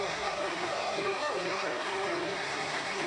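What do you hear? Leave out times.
Chevrolet Silverado pulling truck's engine held at high revs under full load while it drags a weight-transfer sled.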